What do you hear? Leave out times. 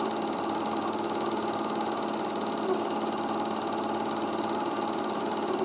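Super 8 film projector running: a steady motor whir with a fast, even shutter-and-claw clatter. There is no sound from the film itself, since the home movie is silent.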